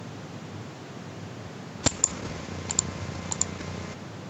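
A few faint computer mouse clicks over near silence, starting about two seconds in, several of them in quick pairs.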